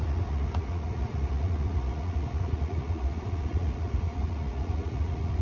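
Steady low rumble of an idling diesel truck engine heard inside the cab, with a single faint click about half a second in.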